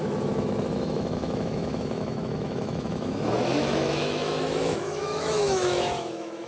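Drag-racing cars' engines, a Cadillac CTS-V's V8 the nearest, held at steady high revs on the start line. About three seconds in they launch, the engine pitch climbing and dipping through gear changes as they pull away.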